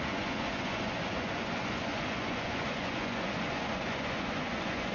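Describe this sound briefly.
Steady rushing roar of Devil's Bridge Falls, a tall waterfall cascading down a rocky wooded gorge.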